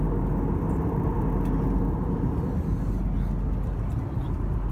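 Steady cabin noise of a jet airliner in flight: engine and airflow noise, deep and even, without change.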